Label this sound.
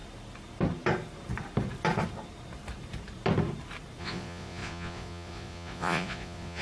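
plastic bag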